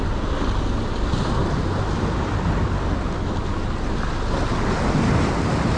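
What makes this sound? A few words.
ocean waves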